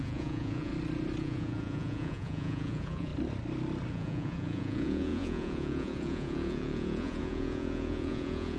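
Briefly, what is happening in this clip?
Crossfire Cross X 250 SE dirt bike engine running under throttle on a rough uphill dirt trail, its note easing off briefly a few times as the throttle changes.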